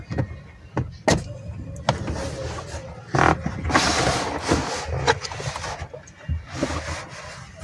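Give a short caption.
Irregular clicks, knocks and rattles of hand tools and plastic trim parts being handled inside a car.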